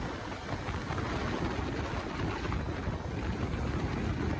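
Wind rushing over the microphone of a rider on a moving Bajaj Dominar 250 motorcycle: a steady, heavy low rush with the bike's running noise underneath.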